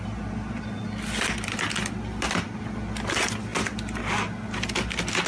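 Sharp plastic clicks and rattles of a VHS cassette and its clamshell case being handled, coming in quick irregular bunches from about one and a half seconds in, over a steady low hum.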